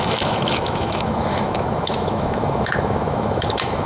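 Gas canister camp stove burner hissing steadily under a metal pot of simmering broth. Plastic bag crinkles briefly about halfway through, and chopsticks tap sharply against the pot a few times near the end.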